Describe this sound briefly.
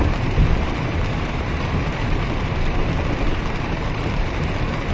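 Interior noise of a double-decker bus driving in rain, heard from the upper deck: a steady low engine and road rumble with rain noise over it and a few brief low thumps.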